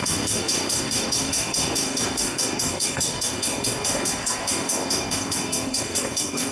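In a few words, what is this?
diesel locomotive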